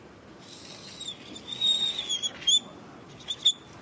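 Writing on a board: a high, scratchy squeaking that starts about half a second in and carries thin squeals for about two seconds, then two short squeaks near the end, as Hebrew letters are written out.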